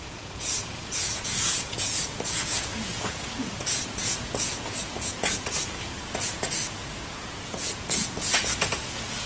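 Charcoal stick scratching across drawing paper in quick, short strokes, coming in several bunched runs with brief pauses between them.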